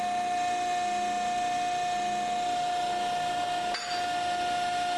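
Hydraulic exhaust-tube bender's electric pump motor running with a steady whine, and a single sharp metallic click about four seconds in.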